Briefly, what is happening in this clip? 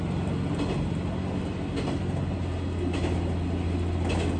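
Diesel railcar running.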